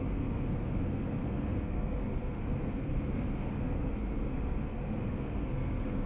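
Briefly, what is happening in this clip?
Car driving, heard from inside the cabin.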